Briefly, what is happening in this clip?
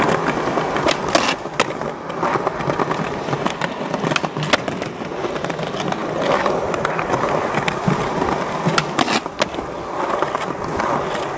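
Skateboard.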